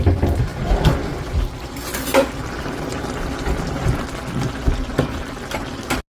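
Vegetable sauce simmering in a pan, a liquid bubbling sound with scattered low knocks and one sharp click about two seconds in. The sound cuts off abruptly near the end.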